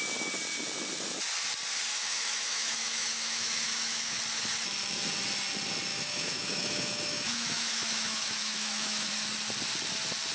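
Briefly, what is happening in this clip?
Angle grinder with a cup wire brush running against a rusty kukri blade, stripping the rust: a steady motor hum under the hiss of the spinning wire bristles.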